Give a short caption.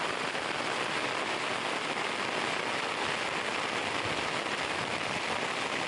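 Steady rain falling on corrugated metal roofs and wet ground.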